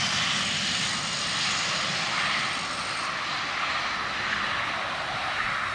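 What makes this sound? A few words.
jet engine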